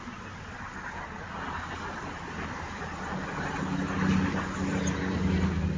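Cars passing along a residential street, with a steady hiss of tyres on the road. In the second half a pickup truck's engine hum grows louder as it drives past.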